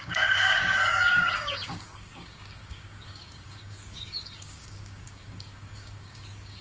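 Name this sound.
rooster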